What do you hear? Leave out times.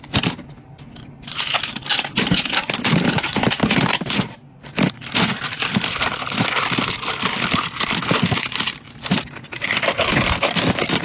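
Hands stirring through a bin full of plastic lip gloss and lipstick tubes and small packaged boxes, the tubes clattering against each other and the packaging crinkling, in spells broken by short pauses.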